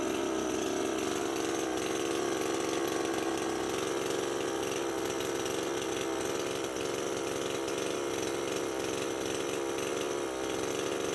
Sound effects > Other mechanisms, engines, machines
Gasoline grass trimmer; take two
Take two of the same grass trimmer i did a bit under a year ago. Idles for about 30 seconds, then running through RPMs. #0:00 idling #0:35 raising throttle #0:40 raising throttle again #0:46 about half-throttle #0:52 raising throttle again #0:56 almost full-throttle #0:59 holding full-throttle #1:03 dropping throttle #1:07 two small revs (aka full-throttle from idle) #1:13 cutting ignition off (shut off)